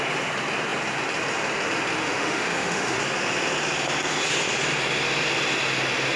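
Steady rushing background noise, with a faint click about three and a half seconds in.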